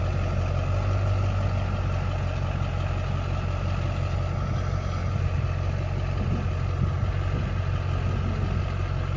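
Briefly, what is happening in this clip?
Lifted pickup truck's engine idling steadily.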